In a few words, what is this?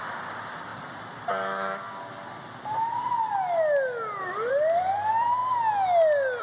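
fire truck siren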